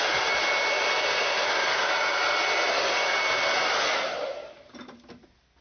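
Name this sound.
hair dryer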